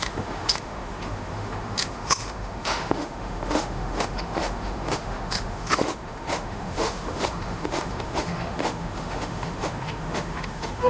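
A person chewing and eating a mouthful of koi, Isan raw beef salad, close to a clip-on mic: wet chewing and irregular sharp mouth clicks.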